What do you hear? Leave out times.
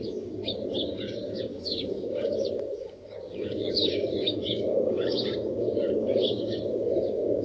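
Many short, high bird chirps in quick irregular succession, over a steady low rushing noise.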